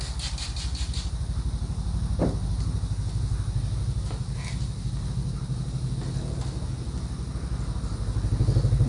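Trigger spray bottle of quick detailer misting onto car paint in a quick run of about seven sprays, then a single click, over a steady low rumble.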